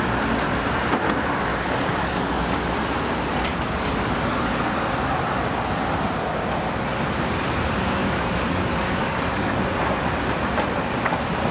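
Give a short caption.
Heavy excavator engines running steadily, with a few faint knocks.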